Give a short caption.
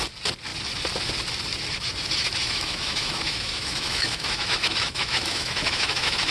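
Plastic gloves crinkling and small metal parts clicking as shear blades are handled.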